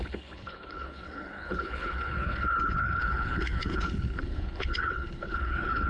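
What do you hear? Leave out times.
Mountain bike rolling over a leaf-strewn dirt trail: a steady rumble of tyres on the ground.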